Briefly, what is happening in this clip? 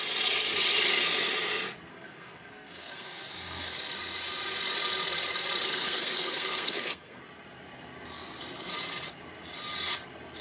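Turning tool cutting into spinning red oak on a wood lathe.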